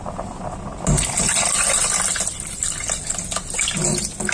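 Water poured from a mug into a pot of cabbage and minced-meat soup, starting suddenly about a second in and running on as a steady splashing pour.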